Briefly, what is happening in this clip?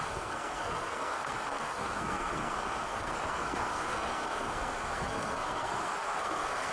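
River rapids rushing past a canoe: a steady rush of fast water that grows a little louder, with gusts of wind buffeting the microphone.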